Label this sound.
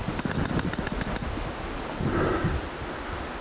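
beeper collar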